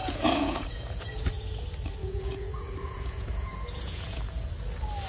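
Steady high-pitched drone of forest insects, with a brief wavering call right at the start.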